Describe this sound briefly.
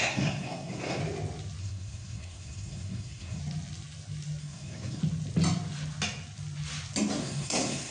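A metal ladle stirs and scrapes onion masala frying in a kadhai, with sharp clinks of metal on the pan.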